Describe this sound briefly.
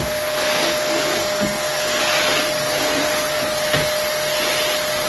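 Canister vacuum cleaner running steadily over a wooden floor, its motor giving a constant whine under the rush of air.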